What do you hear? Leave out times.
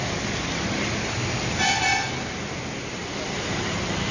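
Traffic moving along a flooded road: a steady wash of engines and tyres through standing water, with vehicle horns honking several times.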